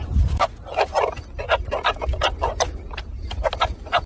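Cut plastic bottle collar and cable tie being handled with gloved hands: a run of irregular sharp clicks and crackles over a low rumble.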